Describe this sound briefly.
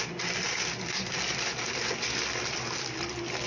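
Plastic courier pouch and bubble wrap crinkling and rustling in the hands as a parcel is opened and a bubble-wrapped item pulled out, with irregular crackles throughout.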